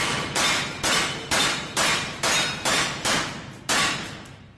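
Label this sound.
gunshot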